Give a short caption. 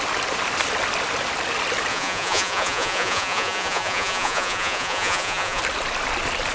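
Running water trickling steadily, like a small stream.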